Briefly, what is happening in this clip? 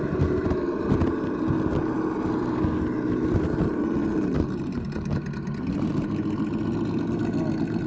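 Simulated engine sound from an RC crawler's Sense Dual ESS sound kit, played through its onboard speaker, held at a steady revved pitch under throttle.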